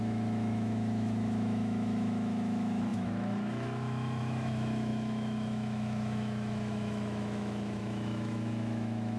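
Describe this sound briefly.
Detroit Diesel V-71 two-stroke diesel engine of a 1977 GMC 7800 truck pulling the truck along, heard from inside the cab; the turbo has been removed to make it louder.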